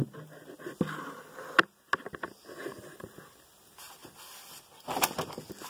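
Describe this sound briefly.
Irregular light knocks, clicks and rustling of handling.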